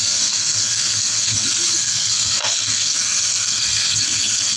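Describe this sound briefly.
Chicken sizzling steadily in oil and gravy in a non-stick frying pan, with scattered sharp pops.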